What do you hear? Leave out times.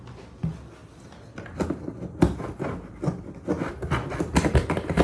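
Fingers scratching and tapping on the side of a cardboard box.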